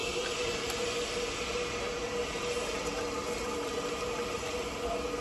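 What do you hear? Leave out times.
Steady machine hum: a constant mid-pitched drone over an even rushing noise, with no change in level.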